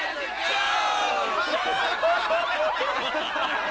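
A group of voices laughing together, many chuckles and snickers overlapping one another.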